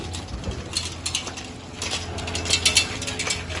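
Clusters of rapid light clicks over a steady low hum.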